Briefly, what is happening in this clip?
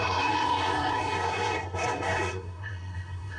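Locomotive air horn sounding a horn salute: several short blasts.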